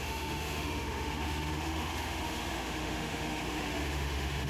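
Caterpillar hydraulic excavator's diesel engine running under load as the machine lifts and swings a bucket of mud, a steady low drone that swells about four seconds in.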